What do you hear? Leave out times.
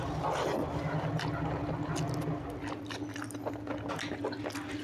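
Close-miked chewing and wet lip-smacking as a man eats rice and mutton curry by hand, with many short clicks throughout.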